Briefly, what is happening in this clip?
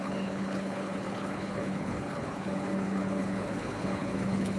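3000 class diesel railcar engines idling with a steady hum.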